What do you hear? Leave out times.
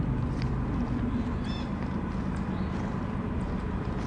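Freight train rumbling steadily.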